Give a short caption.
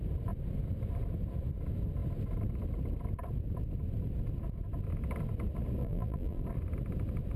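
Steady low rush of airflow buffeting the microphone of a camera mounted on a hang glider's wing in flight.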